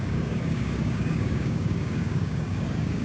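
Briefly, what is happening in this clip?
Steady background noise with a low rumble, with no distinct event standing out.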